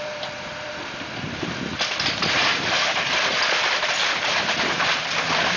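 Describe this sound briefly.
Tracked hydraulic excavator's diesel engine running while its bucket tears into a wood-frame house.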